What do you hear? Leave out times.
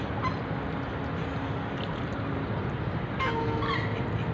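Ducks and geese calling: a few short calls scattered through, over a steady background hiss.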